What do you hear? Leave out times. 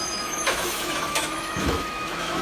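Automated side-loading garbage truck working its arm to lift and tip a curbside recycling cart: a steady, slowly wavering whine with scattered clanks and knocks.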